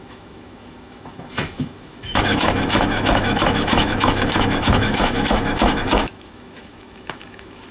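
Chef's knife rapidly chopping fresh coriander on a wooden cutting board, about four strokes a second with a raspy scrape. It starts about two seconds in and stops abruptly about four seconds later.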